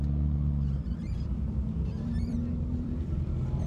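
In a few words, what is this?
car engine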